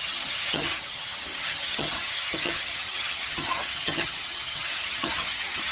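A metal spatula stirring mung bean sprouts, peas and chopped tomatoes in a kadhai, scraping and clicking against the pan a handful of times over a steady sizzle from the hot pan.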